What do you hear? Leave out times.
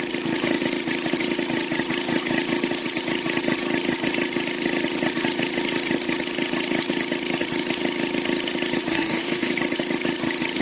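Maytag Model 72 twin-cylinder two-stroke engine running steadily, with a rapid, even firing beat.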